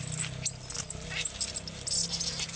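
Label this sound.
animal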